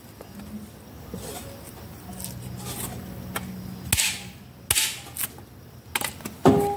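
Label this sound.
hand tool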